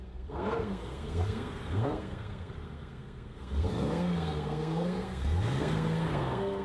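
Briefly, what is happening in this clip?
1955 Mercedes-Benz 300SL Gullwing's fuel-injected 3.0-litre straight-six revved over and over in short blips.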